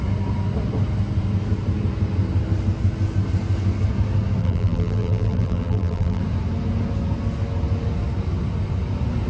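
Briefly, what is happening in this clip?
Class 323 electric multiple unit heard from inside the passenger saloon while running: a steady low rumble from the wheels and track, with faint whining tones that slowly slide in pitch.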